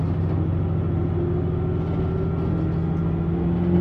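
Diesel railcar running along the line, its engine giving a steady low drone heard from inside the car. The drone swells slightly near the end.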